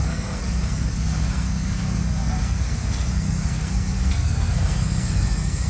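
New Holland TN75 tractor's diesel engine idling steadily, a constant low rumble.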